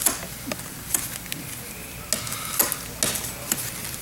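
About six sharp, irregular clicks and taps from hands working glazing putty into a wooden window sash, pressed against the glass pane.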